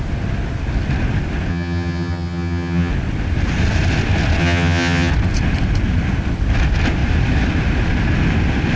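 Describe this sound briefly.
Wind buffeting the camera's microphone: a steady low rumble.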